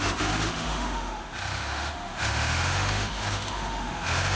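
Tractor engine running and revving, its note rising and falling in several surges.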